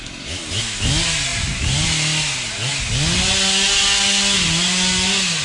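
A small engine revved up and down in quick blips several times, then held at high revs for a couple of seconds before dropping back near the end.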